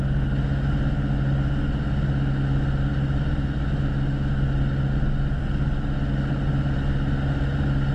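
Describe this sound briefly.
Piper Colt's four-cylinder Lycoming O-235 engine and propeller running steadily in flight, heard from outside the cabin with air rushing past.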